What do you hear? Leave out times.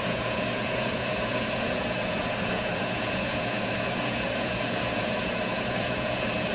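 Doughnut holes deep-frying in hot oil in a stainless steel saucepan, a steady sizzle under a steady mechanical hum.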